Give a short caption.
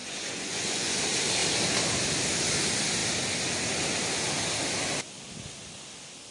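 Ocean surf.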